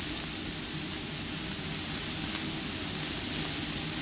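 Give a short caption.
A metal spatula scraping and clinking against a flat-top griddle and a steel pan as onions fry, with sharp clicks and a few short metallic rings.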